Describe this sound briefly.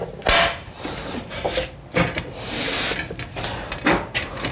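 Ceramic tiles handled out of their cardboard box: about four sharp knocks as tile meets tile or the floor.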